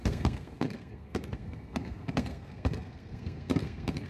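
Fireworks going off in a rapid, irregular string of sharp bangs, about three a second, over a continuous low rumble.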